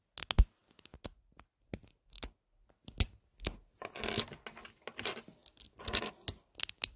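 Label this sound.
LEGO bricks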